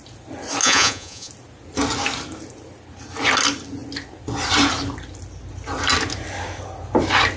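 Raw, wet prawns being mixed by hand in a nonstick pan: squishing and slapping in about six separate bursts, a little over a second apart, the first one loudest.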